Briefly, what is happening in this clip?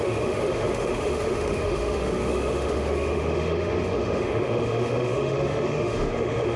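A 1:12 remote-control hydraulic excavator model running as it digs, a steady, fast-pulsing mechanical hum from its hydraulic pump, with lower tones that shift as the arm works.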